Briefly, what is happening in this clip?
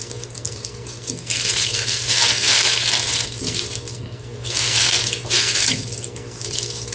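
Disposable plastic food gloves crinkling and rustling in irregular bursts as hands handle and stuff slices of egg-coated fried tofu.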